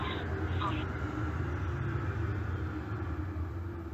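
Steady low rumble of a moving vehicle, heard muffled and thin over a pocket-dialed phone call.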